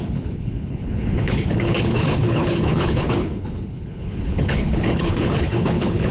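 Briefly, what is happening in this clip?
Empty covered hopper cars of a freight train rolling past at close range.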